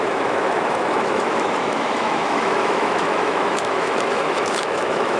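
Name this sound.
hex keys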